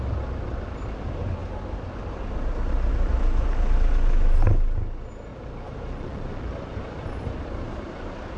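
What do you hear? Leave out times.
Jeep SUV crawling down a rutted dirt trail: a steady low engine-and-tyre rumble with occasional knocks from the rough ground.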